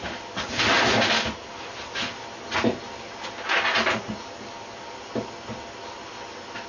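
Things being handled and set down on a workbench: a scraping rustle about half a second in, then a few sharp knocks and clatters.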